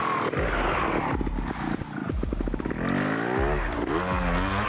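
Gas Gas trials motorcycle engine pulling away at low revs with a chugging beat, then revved up sharply twice as the bike climbs a steep dirt bank.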